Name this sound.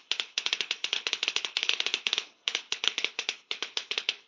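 electric spark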